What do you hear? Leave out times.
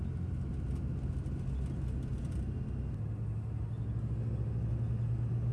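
The 6.6 L Duramax LLY turbo-diesel V8 of a 2005 GMC pickup pulls the truck under acceleration, going into boost easier on a newly replaced turbo boost control solenoid.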